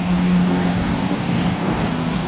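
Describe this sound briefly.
City street noise.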